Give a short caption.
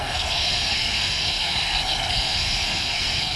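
Riding at speed on a Ducati GT1000 motorcycle: steady wind rush over the microphone mixed with the air-cooled V-twin's engine note.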